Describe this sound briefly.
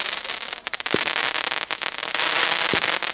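A multi-shot firework firing, Asgaard C by Original Fireworks.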